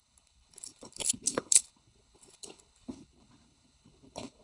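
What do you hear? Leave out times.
Plastic pony beads clicking against each other as they are picked up and threaded onto string, with light handling rustles between the clicks.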